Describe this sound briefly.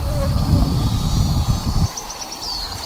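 Insects droning steadily on one high note.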